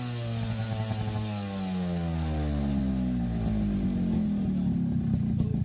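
Suzuki Tornado GS two-stroke engine through a stainless-steel aftermarket racing exhaust, its revs sinking slowly after a blip and settling into a pulsing idle about four and a half seconds in. The owner takes the way it runs as a sign that the standard pilot and main jets need to go up one size.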